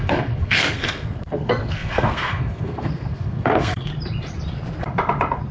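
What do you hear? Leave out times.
Steel claw hammer striking the wooden boards of a pallet.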